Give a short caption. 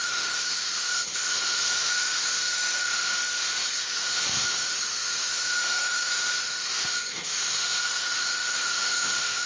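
Table saw's circular blade running free.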